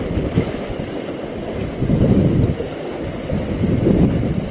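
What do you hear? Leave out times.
Steady rush of river water churning through a rotary screw fish trap.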